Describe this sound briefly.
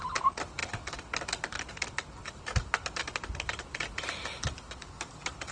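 Hens pecking quinoa from a plastic bowl on concrete: a rapid, irregular patter of beak clicks against the bowl.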